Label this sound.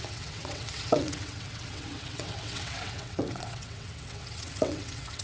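spatula stirring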